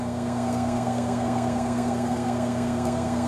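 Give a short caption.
Steady hum and fan noise from a running PDP-12 minicomputer, with a strong low tone.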